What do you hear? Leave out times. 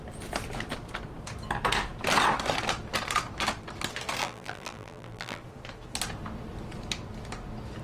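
Kitchen handling sounds.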